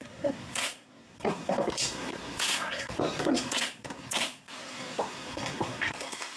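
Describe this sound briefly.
Pneumatic nail gun firing nails into plywood: about two dozen sharp, loud shots at irregular intervals, often two or three in quick succession, with knocks of the boards being handled between them.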